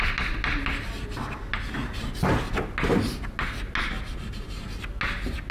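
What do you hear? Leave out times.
Chalk writing on a chalkboard: irregular sharp taps and short scratching strokes as the letters go on.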